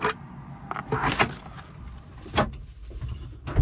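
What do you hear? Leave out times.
Aluminium frame of a pop-up car-roof camper being pushed open by hand.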